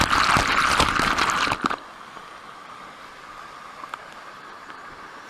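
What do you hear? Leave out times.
Waterfall pouring steadily into a rocky pool, with water droplets ticking against the microphone.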